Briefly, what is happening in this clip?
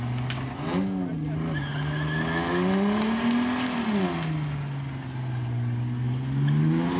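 Holden VT Commodore V6 engine revving hard and falling back in repeated swells during a burnout. The spinning rear tyres keep up a constant scrubbing hiss with a squeal that rises at times.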